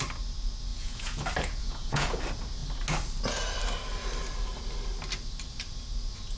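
A few separate metallic clicks and taps from a ratchet wrench and hands working the loosened cam sprocket bolts on a KTM 450 SX-F cylinder head, the sharpest about two seconds in, with a brief rustle of handling about three and a half seconds in.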